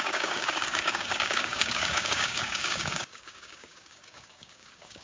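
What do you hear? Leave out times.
Boiled mutton and its broth being poured into a cooking pot.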